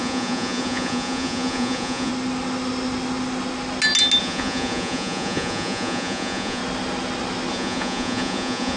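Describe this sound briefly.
Small metal parts of a 3D system motor mount and its aluminium profile being handled, giving a few light clicks and clinks.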